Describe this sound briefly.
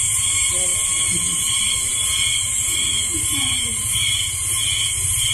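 Steady, shrill chorus of forest insects, several overlapping drones at different pitches, with a faint regular pulsing in the highest one.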